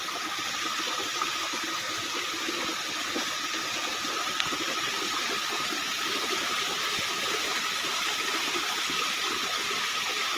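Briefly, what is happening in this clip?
Small rocky stream, water splashing and running steadily over stones.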